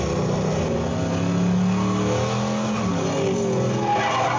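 Race car engines from a film's racing scene, played back over a home theater surround system: several engines revving, their pitch rising and falling as the cars race, with a higher rising engine note near the end.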